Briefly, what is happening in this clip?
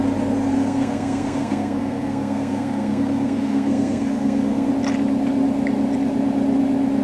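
A steady low mechanical hum that holds unchanged throughout.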